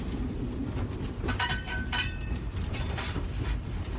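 Steam locomotive running under steam, heard from the footplate: a loud steady rumble of the engine and wheels on the rails, with a short clatter and some metallic ringing around the middle.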